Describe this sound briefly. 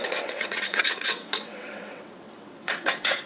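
Handheld spiralizer being twisted through a courgette: quick clicking and scraping of the blade and plastic, in three short spells with pauses between.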